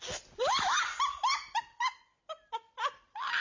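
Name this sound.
person screaming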